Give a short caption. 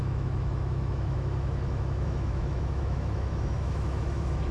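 Diesel semi truck's engine heard from inside the cab while driving, running steadily under load.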